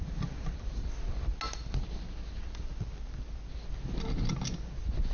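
Steel pliers and a snap ring clicking and clinking against the metal compressor housing of a Holset HX35 turbo as the clip's ends are squeezed and the ring is pressed around the bearing housing to seat it in its groove. One sharp click about one and a half seconds in and a cluster of lighter clicks near the end.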